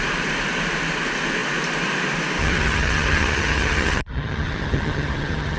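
Steady rush of flowing canyon water, an even hiss with no pitch to it. It cuts out for an instant about four seconds in, then carries on a little quieter with a few low bumps.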